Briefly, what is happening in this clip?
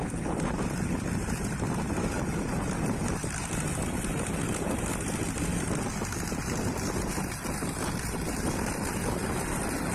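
A Mahindra Arjun 555 DI tractor's four-cylinder diesel engine runs steadily under load, driving a 4-foot Shaktimaan rotavator through the soil.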